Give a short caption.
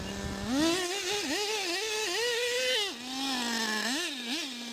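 HPI Savage SS nitro RC monster truck's 4.6 cc two-stroke glow engine revving up and easing off again and again as it drives and jumps, a buzzing whine that rises and falls in pitch.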